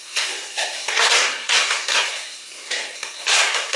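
Plastic cups clattering as they are set down and stacked into pyramid targets on a hard floor: several short, light clacks with gaps between.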